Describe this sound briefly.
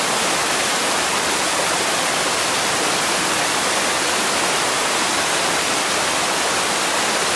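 Waterfall pouring over rocks into a pool: a steady, even rush of falling water.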